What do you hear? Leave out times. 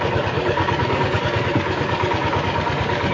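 Small wooden fishing boat's engine running steadily at trolling speed, a constant-pitched drone that does not rise or fall.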